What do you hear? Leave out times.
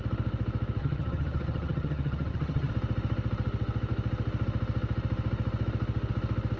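Motorcycle engine running steadily as the bike is ridden, an even, unchanging note with no revving or gear change.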